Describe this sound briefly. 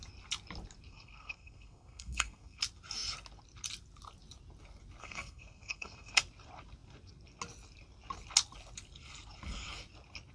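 Close-miked mouth sounds of a person eating spicy noodle soup.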